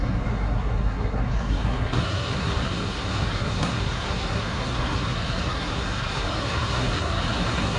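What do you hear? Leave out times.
Truck engines running steadily with street traffic noise.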